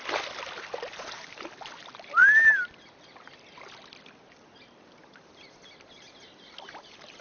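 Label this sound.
caiman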